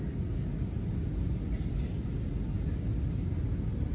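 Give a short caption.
Steady low rumble of Boeing 737-800 cabin noise heard from a seat behind the wing on descent: the CFM56-7B engines and the rush of air along the fuselage.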